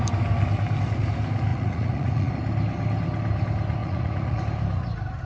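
Heavy vehicle engines running steadily with a low hum, easing off slightly near the end.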